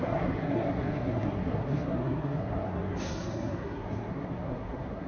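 Passenger train coaches rolling along a station platform behind a WAG-5 electric locomotive, a steady rumble with a faint hum, easing off slightly. A short hiss of air cuts in about three seconds in.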